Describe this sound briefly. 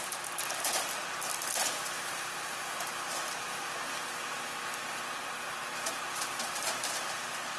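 Mack Granite concrete mixer truck running steadily while its drum discharges concrete down the chute.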